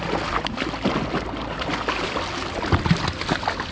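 A spawned-out steelhead splashing and kicking at the surface as it is released by hand beside a raft, a run of irregular water splashes.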